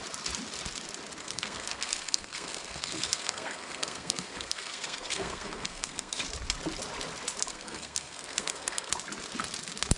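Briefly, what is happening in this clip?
Dry palm fronds burning in an open fire, crackling with many small pops and snaps.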